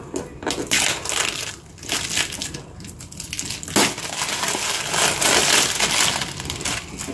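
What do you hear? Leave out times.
Wrapping being picked at, torn and peeled off a cardboard product box by hand, crinkling in irregular bursts.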